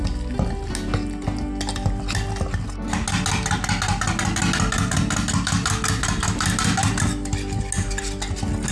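A spoon stirring ragi flour and water in a stainless steel bowl, scraping and clinking against the metal. The strokes are slow at first, then fast and rhythmic from about two and a half seconds in until about seven and a half seconds in.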